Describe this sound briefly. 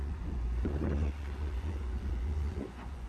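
Heavy diesel engine running, its low note swelling and easing.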